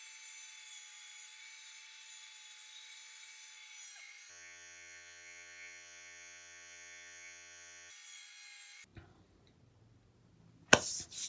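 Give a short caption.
Parkside wood lathe running with a cutting tool worked against the spinning wooden piece, heard faint and thin with a steady whine.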